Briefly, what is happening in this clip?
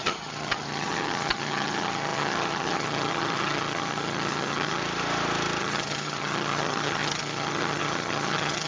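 The 7 horsepower petrol engine driving a homemade power hammer runs steadily throughout.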